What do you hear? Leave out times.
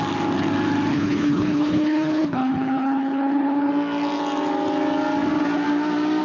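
Lamborghini race car engine at high revs.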